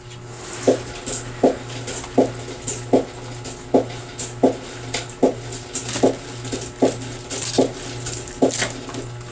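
A dog making a short sound over and over, about eleven times in a row, roughly three-quarters of a second apart, over a faint steady hum.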